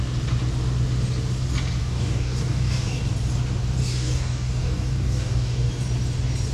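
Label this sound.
ambient rumble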